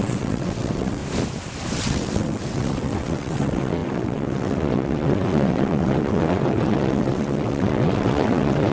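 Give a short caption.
Wind buffeting the microphone and water rushing past the hull of a sailboat under way in a 15–20 knot breeze.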